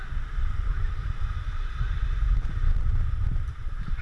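Wind buffeting an action camera's microphone while inline skating, a steady low rumble with an even hiss of rolling over the paving. A brief high, voice-like sound comes near the end.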